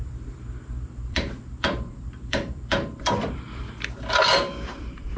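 Ratchet wrench clicking in a handful of separate ticks, then a louder, longer metallic clatter about four and a half seconds in, as spark plugs are tightened.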